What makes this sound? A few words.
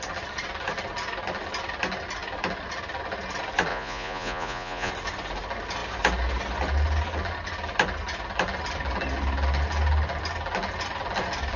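train engine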